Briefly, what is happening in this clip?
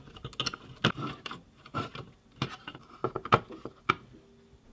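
Handling noise of a hard plastic Black & Decker battery charger case and its loose circuit board and wiring being fitted inside: scattered clicks, taps and rubbing of plastic.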